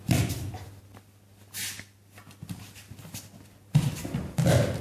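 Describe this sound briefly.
Thuds of bare feet stamping and a body landing on a padded mat during a wooden-staff (jo) exchange. There are half a dozen separate thumps.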